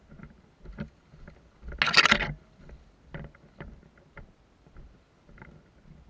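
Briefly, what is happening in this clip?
Footsteps through dry brush and weeds, with two loud swishes of vegetation brushing against the wearer's gear and the camera.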